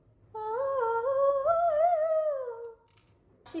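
A girl humming a wordless tune, starting about half a second in, the pitch rising and falling and ending on a falling note near three seconds. A short rising vocal sound comes just before the end.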